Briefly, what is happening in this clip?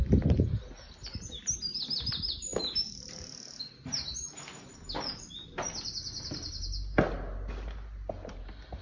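Small songbirds singing.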